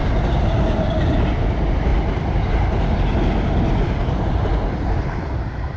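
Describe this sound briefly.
A Class 317 electric multiple unit passing close by over a level crossing.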